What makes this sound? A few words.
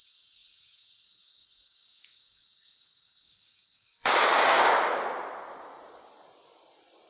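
shotgun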